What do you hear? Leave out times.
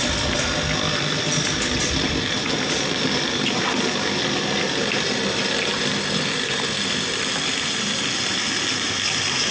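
Hornby J94 saddle-tank model locomotive running with a short goods train on model railway track.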